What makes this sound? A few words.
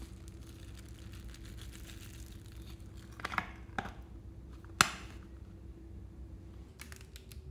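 foil balloon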